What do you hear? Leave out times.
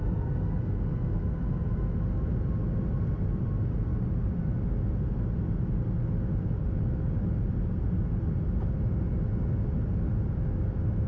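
Boeing 737 MAX 8 engines (CFM LEAP-1B) heard from inside the cabin while the jet taxis: a steady rumble with a hum and whine.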